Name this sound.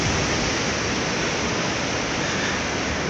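surf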